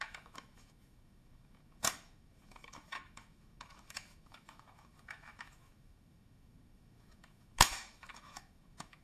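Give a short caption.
Small toy vehicles with opening doors are handled and knocked together in a cardboard box. Scattered sharp clicks and clacks come at irregular intervals, with quieter rubbing and rustling between them.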